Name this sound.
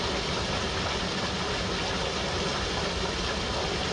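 waterfall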